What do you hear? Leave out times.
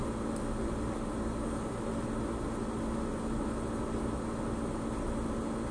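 Steady background hum with a few constant tones over low noise, and faint high ticks now and then.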